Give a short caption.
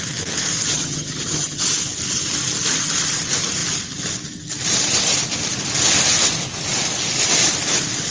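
Plastic bags rustling and crinkling as they are handled, in irregular bursts.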